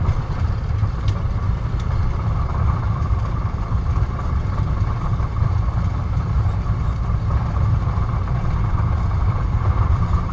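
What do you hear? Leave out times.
Single-engine light aircraft's piston engine and propeller running at low power while taxiing, heard from inside the cockpit as a steady low drone.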